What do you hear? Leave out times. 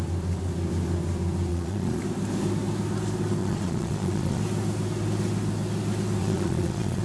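Tour boat's engine running steadily as the boat gets under way.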